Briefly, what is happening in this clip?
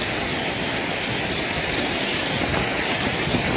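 Surf washing onto a sandy beach as a steady hiss, with some wind gusting on the microphone.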